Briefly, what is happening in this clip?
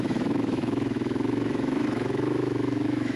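Yamaha TW200's single-cylinder four-stroke engine running while ridden over rocks, its pitch rising and falling with the throttle.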